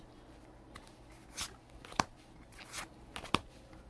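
Pokémon trading cards handled one by one, a card slid from the front of a small hand-held stack to the back: a series of short card snaps and brief rustles, about half a dozen in all.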